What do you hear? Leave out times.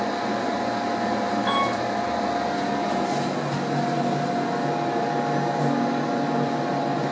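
Otis hydraulic elevator car in motion, heard from inside the car.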